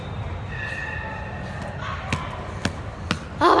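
Steady din of a large, loud indoor sports hall, with three sharp knocks about half a second apart in the second half. A girl's breathless exclamation comes at the very end.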